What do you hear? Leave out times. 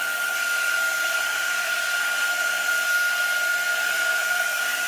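Handheld craft heat gun running at a steady speed, blowing hot air to dry ink: a steady high whine from its motor over a rush of air.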